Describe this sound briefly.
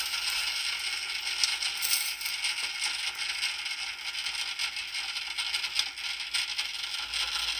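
A pork shoulder roast on a Farberware Open Hearth rotisserie grill sizzling and crackling with many small pops as it turns on the spit over the electric element.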